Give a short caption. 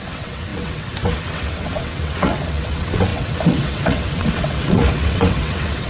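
Diced bell peppers and minced meat frying in a pan while a wooden spoon stirs them, with irregular scrapes and taps of the spoon against the pan over a soft steady sizzle.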